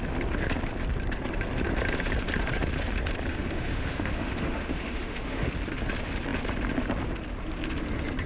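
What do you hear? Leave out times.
Retro downhill mountain bike riding fast down a dirt forest trail: a steady, loud rumble of knobby tyres rolling over leaf-covered ground and bike noise, with the noise dropping out sharply for a moment a few times.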